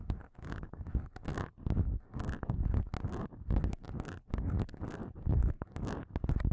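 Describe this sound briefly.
Small plastic syringes scratching and tapping on a recorder's foam microphone windscreens, very close to the microphones. It is a dense, irregular crackly scratching full of sharp clicks, pausing briefly now and then.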